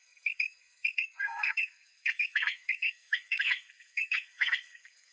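Recorded quail calls played through a pair of small battery-powered horn loudspeakers rigged as a quail caller: many short high notes, often in quick pairs and threes, with a few fuller, harsher bursts.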